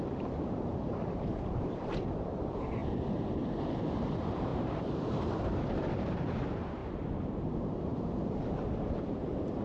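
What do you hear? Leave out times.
Surf washing onto the beach, with wind buffeting the microphone.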